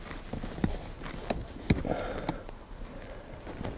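A few faint, scattered clicks and knocks over a low rustle: handling noise.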